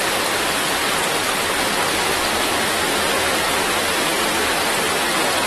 埔里鎮桃米溪, Puli Township - Stream sound
Stream sound, Bird sounds
Zoom H2n MS+XY
Puli Township, 水上巷, 26 March 2016